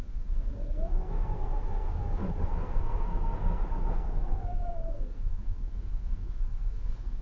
Windy Weather, North Atlantic Ocean - Wind
High winds outside causing air blowing under my cabin door during a transatlantic crossing.
MixPre 3 with 2 x Beyer Lavaliers